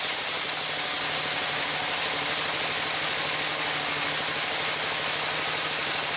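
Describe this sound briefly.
Bandsaw mill running steadily, its blade ripping lengthwise through a teak log: a continuous loud whir and hiss over a steady low hum from the machine.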